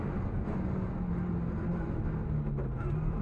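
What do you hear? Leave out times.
Rally car engine heard from inside the cockpit, driven hard: the note climbs repeatedly through the revs and drops back as the car shifts and brakes.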